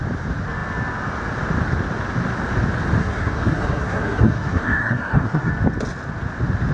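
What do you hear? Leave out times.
Wind buffeting the microphone in irregular low thumps over a steady outdoor rumble of city and river traffic.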